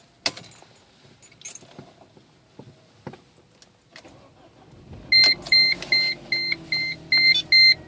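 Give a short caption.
Keys jangling and clicking in the ignition.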